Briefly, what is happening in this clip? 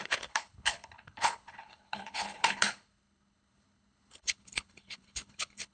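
Thin aluminium drink-can pieces being cut with scissors and handled.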